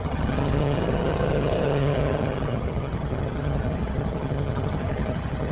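Honda CRF300 Rally's single-cylinder engine running at low revs as the motorcycle rides slowly. The revs rise and fall briefly about half a second in, then hold steady.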